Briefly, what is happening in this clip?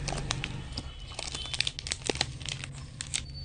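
Wrapped chocolate cream wafer packets crinkling and rustling as a hand handles them.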